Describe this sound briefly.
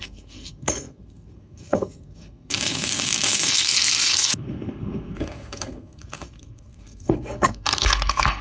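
Seafood being prepared by hand: a long series of separate sharp knocks, cracks and thunks from cutting and cracking lobster and crab.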